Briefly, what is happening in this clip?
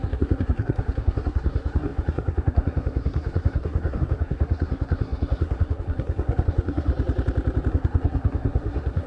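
A vehicle's engine running steadily while driving, with a dense, even pulsing rumble and a few light knocks and rattles from the road.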